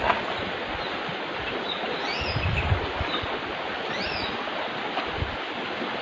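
Steady rush of river water with birds chirping briefly now and then, and a few soft thumps as banana leaves are handled.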